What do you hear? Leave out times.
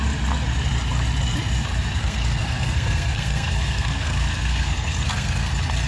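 Air-cooled flat-four engine of a classic Volkswagen Beetle running at low speed as the car creeps forward.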